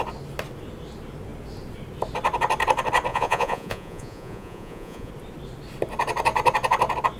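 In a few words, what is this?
scratch-off ticket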